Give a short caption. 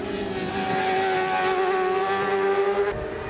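Racing motorcycle engines revving hard on track, pitch climbing through each gear and dropping back at shifts and on braking into corners, rising and falling in loudness as the bikes pass.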